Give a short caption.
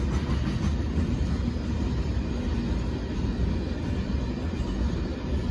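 Freight train's covered hopper cars rolling past close by: a steady, loud sound of steel wheels running on the rails.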